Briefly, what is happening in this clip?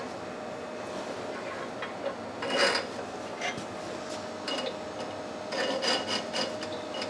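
A hand socket ratchet clicking in quick runs as bolts on a steel shop press are turned, with clanks and rattles of steel parts and tools.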